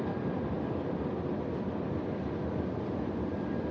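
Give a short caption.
Rail train running.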